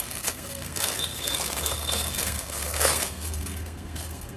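Clear plastic wrapping being pulled and torn off a small cardboard product box, crinkling and rustling in irregular bursts, loudest about three seconds in.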